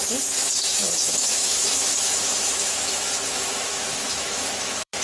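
Besan-battered bread pakora sizzling in hot refined oil: the hiss comes up about a third of half a second in, as the slice goes into the oil, and keeps up steadily as it fries.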